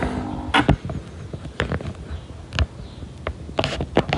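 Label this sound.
handling noise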